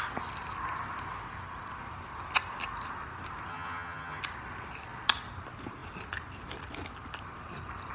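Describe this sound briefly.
Close-miked eating: chewing and biting into fried chicken and rice, with wet mouth clicks and smacks at irregular intervals over a steady background hiss.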